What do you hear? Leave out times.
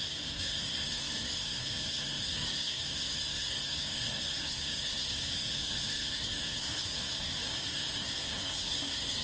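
Steady, unbroken high hiss of an insect chorus, with no rise and fall over the whole stretch.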